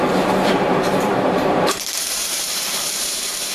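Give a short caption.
A steady hum.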